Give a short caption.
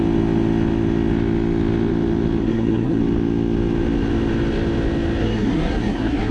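Barton Volcano 50cc moped's engine running under way, fitted with a 15-tooth front sprocket instead of the stock 12-tooth. It keeps a steady note.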